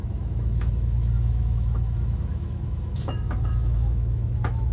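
Fishing boat's engine running with a steady low drone. A few sharp knocks and clicks sound over it about three seconds in and near the end, from fish being handled in the hold.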